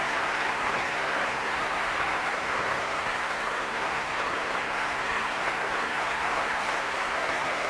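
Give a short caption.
Large concert audience applauding, a dense, steady clapping that begins as the orchestra's final chord stops and eases off slightly over the half minute.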